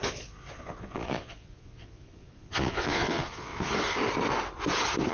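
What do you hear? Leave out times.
Cardboard and paper rustling and sliding as a vinyl record's gatefold jacket and a card insert are handled, in two spells with a short pause in between.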